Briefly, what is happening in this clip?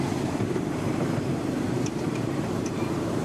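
Steady rumble of a ride-on miniature railway train running along its track, with a few light clicks.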